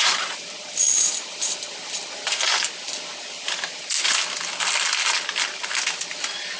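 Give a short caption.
Scattered small metal clinks, taps and brief rustles of coffee-brewing gear being handled, among them a spoon stirring in a stainless-steel Vietnamese phin filter.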